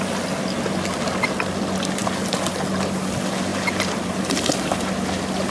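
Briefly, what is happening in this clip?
Sealine SC35 motor cruiser's engines running at low speed across the water as it comes in to dock: a steady low hum, with scattered light clicks and ticks over a soft background wash.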